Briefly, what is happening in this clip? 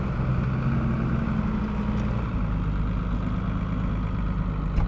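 Tractor engines running steadily under load while pulling ploughs through grass ground.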